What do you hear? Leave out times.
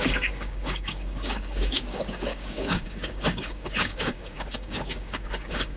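Blue slime being squeezed and kneaded by hand in a glass bowl of water: irregular wet squelches, pops and crackles.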